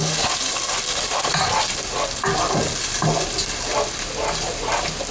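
Wooden spatula stirring a thick ground-pea paste frying in a nonstick pot: a steady sizzle with irregular scrapes of the spatula against the pan about once a second.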